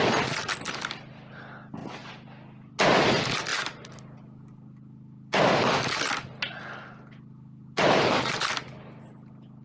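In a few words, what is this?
rifle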